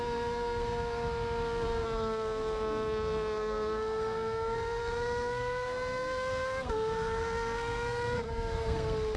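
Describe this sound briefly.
Yamaha R6 inline-four sportbike engine running at high revs under way, a steady high-pitched note that dips and jumps briefly several times as the rider changes gear, with wind rushing past the microphone.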